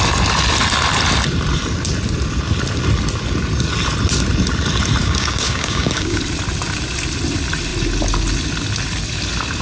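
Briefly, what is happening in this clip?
Beef-stuffed eggplant rolls sizzling in a frying pan over an open wood fire, with a few sharp clicks.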